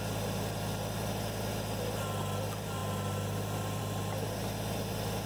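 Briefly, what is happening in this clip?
Kubota BX23S sub-compact tractor's three-cylinder diesel running steadily while its backhoe works.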